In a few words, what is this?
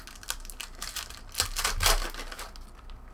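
foil wrapper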